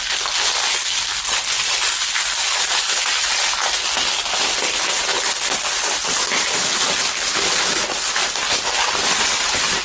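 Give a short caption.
Clear plastic wrap on a rolled diamond-painting canvas crinkling as it is worked off by hand, a continuous crackle of small snaps.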